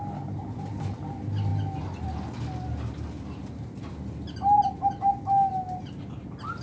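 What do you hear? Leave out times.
Zebra doves (perkutut) cooing in an aviary.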